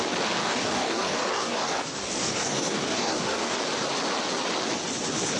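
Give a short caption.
Wind rushing over the microphone of a camera riding on a moving motorcycle: a steady noise that rises and dips a little, with the bike's running and road noise buried under it.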